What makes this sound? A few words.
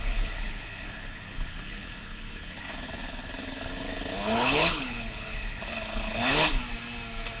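dirt bike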